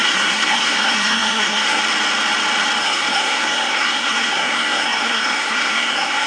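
Electric blender motor switched on suddenly and running steadily at full speed, grinding powdered roasted peanuts with honey and oil into a paste for peanut butter.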